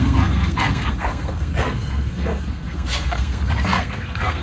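Dogs at play giving short, separate yips and barks, one every half second to a second, over a steady low rumble.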